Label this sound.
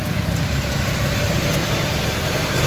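vehicle engine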